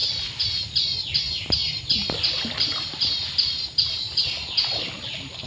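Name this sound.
animal call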